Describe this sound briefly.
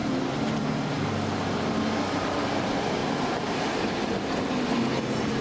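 PCC streetcar running past close by on its rails: a steady low hum with several held tones from its motors and running gear over the rumble of the wheels.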